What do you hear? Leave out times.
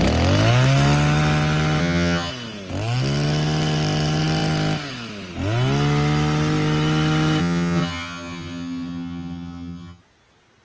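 Mitsubishi TL231 23cc two-stroke brush cutter engine starting.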